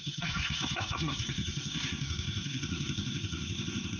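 Motorcycle engine idling with a steady, even beat.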